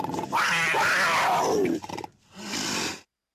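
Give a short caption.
Cougar (mountain lion) calling: a string of about six harsh, rough calls of differing length.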